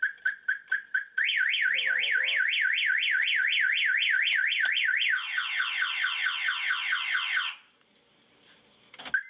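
Aftermarket car alarm siren going off, tripped by turning the ignition key with the alarm armed. It plays a fast run of chirps, then a rapid up-and-down warble, then quick falling sweeps, and cuts off about seven and a half seconds in. Faint high beeps follow, with a short chirp from the siren near the end.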